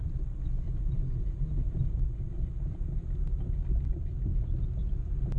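Cabin sound of a Jeep ZJ crawling over a rocky gravel shelf road: a steady low rumble of engine and tyres on loose rock, with one sharp click near the end.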